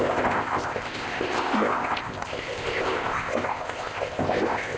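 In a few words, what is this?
ocean waves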